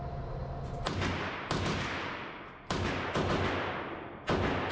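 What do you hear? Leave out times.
Gunfire.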